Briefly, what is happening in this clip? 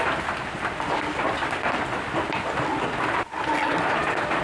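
Spoon stirring thick coconut-milk cassava curry in a clay pot: soft wet stirring with a few scattered sharp clicks.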